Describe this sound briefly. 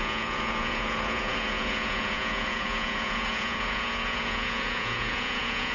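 1972 Honda CB350 parallel-twin engine running hard on a race track, its note rising and falling.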